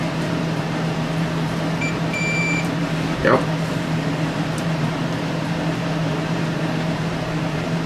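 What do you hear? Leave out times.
Multimeter continuity tester beeping as its probes bridge a component on a VCR drum motor's circuit board.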